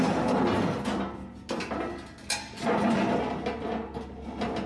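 Halves of a cross-cut sheet-steel grain valve being pulled apart and slid across a steel table: rough metal scraping and grinding, with two sharp clanks about two and a half seconds in, a moment apart.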